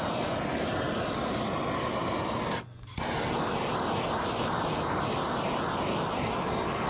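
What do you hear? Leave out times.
Bernzomatic handheld gas torch burning with a steady hiss as its flame is played over plastic.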